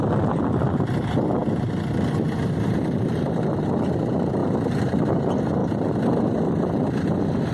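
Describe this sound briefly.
Tractor engine running steadily while it pulls a stone picker working through loose soil, a continuous dense mechanical noise that holds level throughout.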